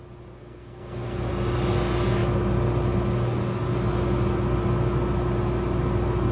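Motor-driven buffing wheel running with a steady hum while a small brass patch is buffed on it with yellow rouge. About a second in, the machine noise jumps to a much louder steady rush, with a brief hiss over its first second or so.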